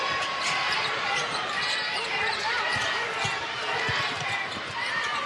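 A basketball being dribbled on a hardwood court, a few low bounces over the steady noise of an arena crowd with scattered voices.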